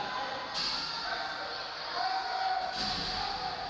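Shouting voices echoing in a large indoor arena, with two sharp knocks, one about a second in and one near three seconds.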